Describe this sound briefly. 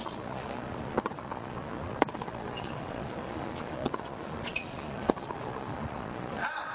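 Tennis rally on a hard court.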